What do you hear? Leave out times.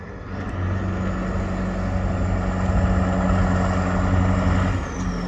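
Polish army Jelcz military truck's diesel engine running and revving, with a high whine that falls and rises in pitch several times.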